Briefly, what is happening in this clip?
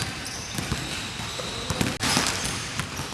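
Several basketballs being dribbled and bounced on a gym floor, an uneven run of knocks in a large sports hall.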